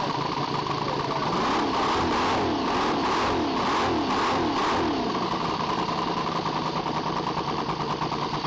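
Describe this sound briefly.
Miniature V8 model engine running loudly.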